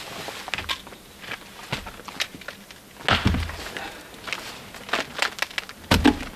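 Homemade wooden branch ladder knocking and scraping against a cabin wall as it is gripped and shifted by the rungs. There is one sharp clack about halfway through and a cluster of knocks near the end, with footsteps and rustling between.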